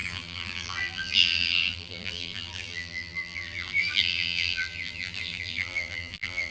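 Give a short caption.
Small birds chirping and calling, several overlapping.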